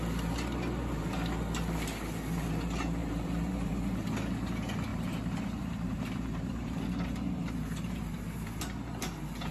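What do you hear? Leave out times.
Doosan DX10Z micro excavator's diesel engine running steadily while the machine is worked.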